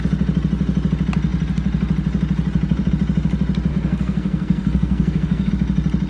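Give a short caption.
Motorcycle engine idling steadily with a fast, even pulse.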